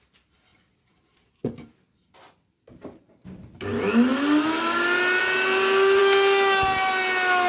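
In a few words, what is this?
router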